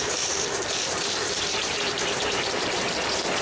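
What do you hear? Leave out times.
G-gauge live-steam model locomotive running, its exhaust beating in rapid, even chuffs over a steady hiss of steam, the engine spitting water from the stack.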